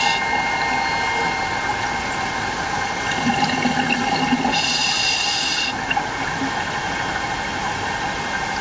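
Scuba diver's breathing heard underwater: bursts of exhaled bubbles from the regulator, one ending just after the start and another about four and a half seconds in, over a steady underwater hum.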